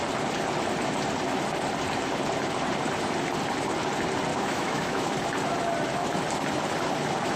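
Mutton curry gravy bubbling steadily in an uncovered pan over high heat, with scattered small pops, as its water cooks off.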